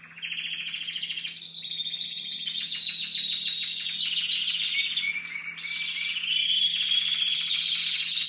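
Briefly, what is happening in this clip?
Several young Timbrado Español canaries singing almost without pause, phrase after phrase of fast rolling trills that shift in pitch from one phrase to the next. These are juvenile males in contest-cage training, whose repertoire is not yet fully formed.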